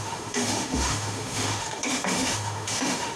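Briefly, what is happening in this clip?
Makhana (fox nuts) being stirred and roasted in ghee in a kadhai with a wooden spatula. The puffed seeds scrape and tumble against the pan in an irregular run of light clicks, over a faint sizzle of the hot ghee.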